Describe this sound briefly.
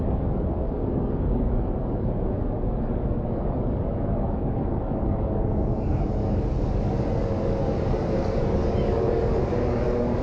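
Loud, steady roar of a waterfall at Niagara Falls, a dense rushing noise with no let-up.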